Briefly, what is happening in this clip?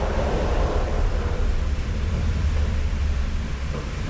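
Steady low rumble of gondola station machinery, heard from inside a cabin as it is carried slowly through the terminal.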